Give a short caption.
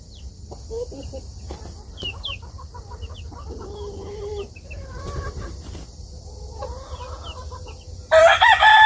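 Chicks peeping faintly in short high falling chirps, with soft low clucks from the hen.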